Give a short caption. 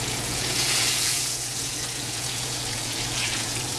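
Egg-washed, floured elk heart slices frying in hot grease in a skillet.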